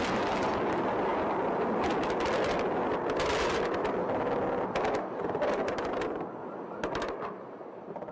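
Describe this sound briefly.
Dense rapid automatic gunfire mixed with explosions.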